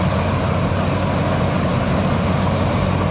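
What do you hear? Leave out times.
Marksan K-BOS MS-1200 combine harvester running steadily as it works through the standing crop: a constant engine hum under an even mechanical din.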